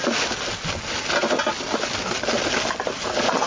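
Clear plastic bag crinkling and rustling as it is opened and a container is pulled out of it, a dense run of crackles.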